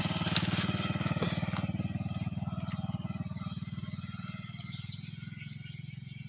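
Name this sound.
engine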